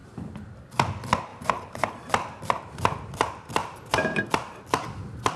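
Kitchen knife slicing an onion on a cutting board: an even run of chops, about three a second, starting about a second in.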